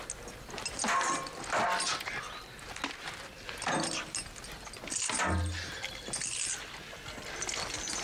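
Swords clashing in a fight: a series of irregular sharp metal clangs, each with a bright ringing tail.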